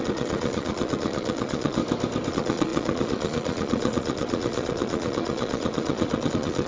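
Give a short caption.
Janome Skyline S9 sewing machine running steadily at speed, its needle stitching in a rapid, even rhythm through the quilt.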